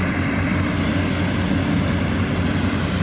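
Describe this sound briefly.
Yanmar 850 rice combine harvester running steadily under load as it cuts rice, its diesel engine and threshing machinery making a continuous drone.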